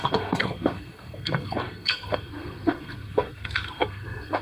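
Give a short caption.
A person chewing and biting orange segments.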